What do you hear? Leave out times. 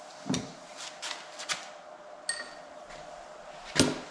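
Ball-peen hammer striking a steel punch to drive a bearing into a World Class T5 transmission case.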